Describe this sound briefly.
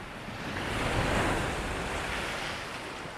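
Sea waves breaking against a rocky, boulder-lined shore.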